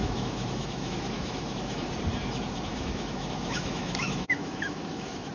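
Pomeranian puppy giving a few faint, short, high whimpers about three and a half to four and a half seconds in, over quiet background noise.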